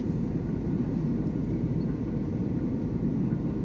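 Airliner cabin noise in flight: the steady, deep rush of engines and airflow heard from inside the cabin.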